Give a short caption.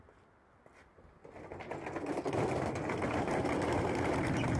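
Suitcase wheels rattling over brick paving.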